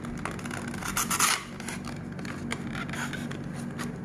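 Cardboard packaging being opened and a clear plastic model case sliding out of the small box: paper and plastic scraping against each other, loudest in one slide about a second in and again briefly near three seconds, with a few small clicks.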